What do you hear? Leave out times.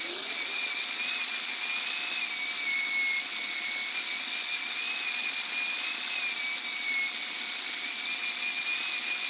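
Plunge router running with a steady high-pitched whine as it cuts a mortise into the wooden edge of a workbench, the pitch wavering slightly with the load.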